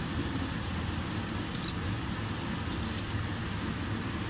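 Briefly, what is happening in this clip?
Raw rice being washed by hand in a large steel bowl of water: splashing and sloshing as the hands scoop and rub the grains, in a few short bursts over a steady background noise.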